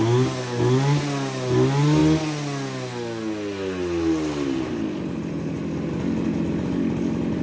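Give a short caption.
AGRIP A270H brush cutter's 27 cc two-stroke engine (Kawasaki TJ27 type) revved in several quick blips, picking up without stumbling, a sign of a correct fuel mixture.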